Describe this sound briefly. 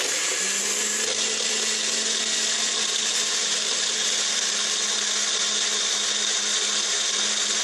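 A Magic Bullet and a Nutribullet 600 bullet blender running together, loud and steady, blending frozen berries, banana and ice with liquid into a smoothie.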